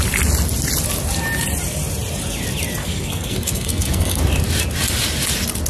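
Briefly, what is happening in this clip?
Water poured in a steady stream over dry sand-cement blocks, splashing and soaking into them.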